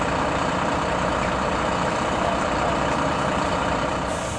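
MAN fire engine's diesel engine running steadily at idle, with a brief hiss near the end.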